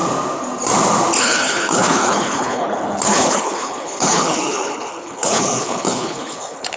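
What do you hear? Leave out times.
Badminton rally.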